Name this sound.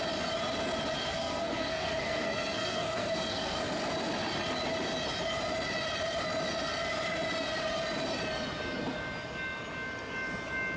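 freight train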